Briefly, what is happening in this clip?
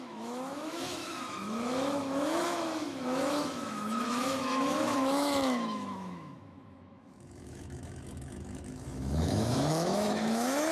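C7 Corvette's V8 revving up and down again and again as the car spins donuts, its rear tires squealing.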